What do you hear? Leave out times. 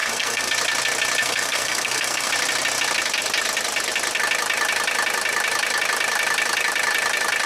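Mercedes OM617 inline-five diesel idling with its steady, fast clatter.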